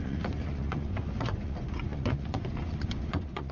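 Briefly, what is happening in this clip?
Gillnet paying out over the side of a small fishing boat, its weights and floats clattering against the hull in many quick sharp clicks. Beneath runs the boat's motor as a steady low drone, with water washing along the hull.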